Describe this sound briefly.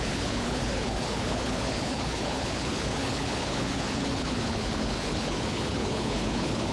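Steady rushing noise of rain and traffic on a wet city street, with a faint low engine hum underneath.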